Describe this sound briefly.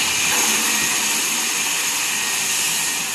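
Sawmill band saw running and cutting mahogany timber, a steady high whine and hiss. Its sound dips and shifts a few times.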